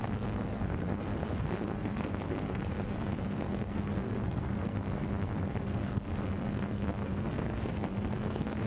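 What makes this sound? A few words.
drone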